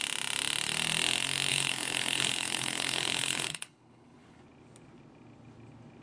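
Air graver handpiece running: a loud hiss of compressed air with a rapid buzz whose pitch shifts up and down. It stops suddenly about three and a half seconds in.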